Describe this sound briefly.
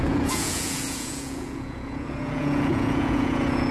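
Garbage truck's diesel engine running.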